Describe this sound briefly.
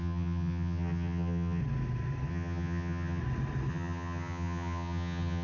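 Engines of classic cars and trucks running as they drive slowly past, in about three separate shots that change abruptly.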